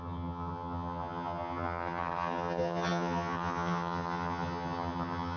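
A pickup truck driving past on the road: engine and tyre noise rise, are loudest about halfway through, then fade as it moves away. A single sharp click comes just after the loudest point.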